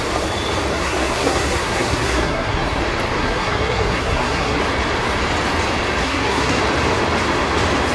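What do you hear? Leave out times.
Train rolling past on the rails with a steady rush of wheel and rail noise.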